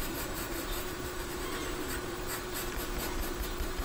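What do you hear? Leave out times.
Coloured pencil scratching on paper in short, quick shading strokes, with a faint steady hum underneath.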